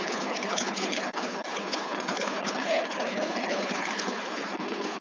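Computer keyboard keys clicking irregularly as a short line of code is typed, over a steady hiss.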